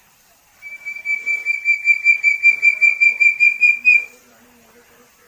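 Young Javan hill partridge (puyuh gonggong) calling: a rapid series of clear whistled notes, about five a second, for some three seconds. The notes grow louder and end on a slightly higher note.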